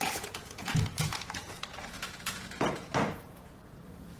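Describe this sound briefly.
Pringles crisps being crunched in the mouth and the can's plastic lid being handled and pressed back on.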